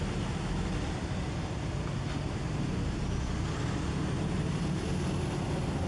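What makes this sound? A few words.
vehicle engine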